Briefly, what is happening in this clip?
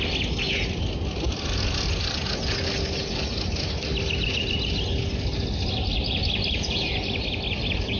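Nightingale singing faintly in three rapid, trilled phrases.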